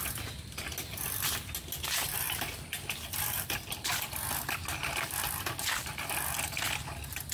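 Bicycle freewheel ticking while coasting: scattered, uneven clicks over a steady low rumble.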